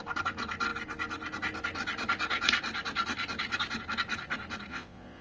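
A scratch-off lottery ticket being scratched: a quick run of short scraping strokes, about ten a second, stopping about four and a half seconds in.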